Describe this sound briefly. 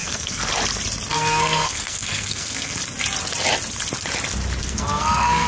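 Wet squelching and slapping of hands kneading oily, spice-coated fish pieces in a clay bowl.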